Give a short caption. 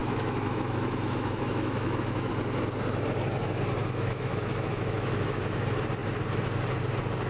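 Super Grains rice thresher running steadily while threshing rice, its engine and drum making a loud, constant drone with a dense mechanical noise on top.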